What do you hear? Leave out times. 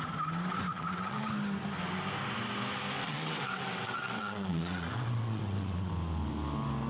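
Car engine revved hard, its pitch swinging up and down again and again with tyre squeal, typical of a burnout.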